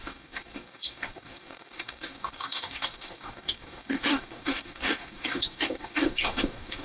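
A person chewing small pieces of chocolate cereal: faint, irregular crunches and mouth clicks.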